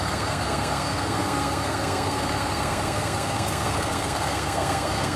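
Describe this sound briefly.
Engine of a tracked crawler carrier loaded with rice sacks, running steadily as it creeps closer, with a thin high whine over the engine drone and the sound slowly growing louder.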